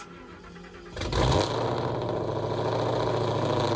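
Ford 5.0 Coyote DOHC V8 in a Mustang GT doing a cold start: the engine catches a little over a second in with a loud flare of revs, then settles into a steady, loud fast idle through the exhaust.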